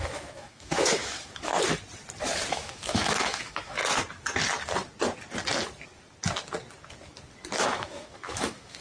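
Footsteps crunching and scuffing on grit and dry debris on a concrete floor, an uneven run of steps with a short pause about two-thirds of the way through.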